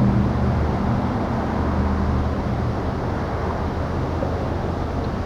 New Paces Ferry Rd NW, Atlanta, GA, USA - In The Middle Of Town
The middle of Vinings, Georgia. The recorder was set down on the sidewalk to capture the general ambiance of the area. The sound of traffic is quite prominent, and cars can be heard driving in close proximity to the recorder. A few sounds can be heard from the nearby shops, including a work team cleaning gutters in the distance. A few people also passed by the recorder on foot. Captured with the Tascam dr-100mkiii.